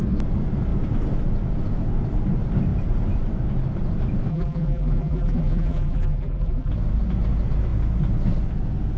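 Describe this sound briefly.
Truck engine running with road and tyre noise, heard from inside the cab as it drives along a rough farm track; a steady low rumble.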